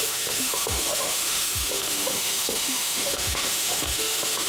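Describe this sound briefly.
Sliced onions sizzling in hot oil in a stone-coated nonstick wok, stirred with a wooden spoon that clicks and scrapes against the pan.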